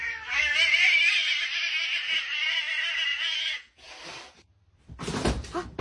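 A cat yowling: one long, wavering, drawn-out cry lasting about three and a half seconds, then a few short harsh bursts near the end.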